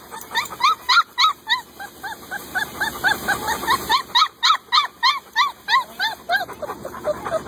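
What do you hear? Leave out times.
Puppies yelping and whining: many short, high-pitched yips in quick overlapping runs.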